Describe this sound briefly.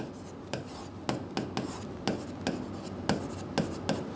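Writing by hand on a board.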